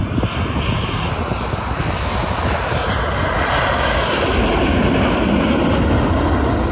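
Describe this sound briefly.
Jet airliner on its landing approach, gear down, passing low overhead.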